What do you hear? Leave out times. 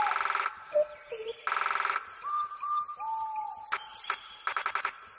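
A bird singing: short clear whistles that curve downward in pitch, alternating with loud buzzy rattles, several times.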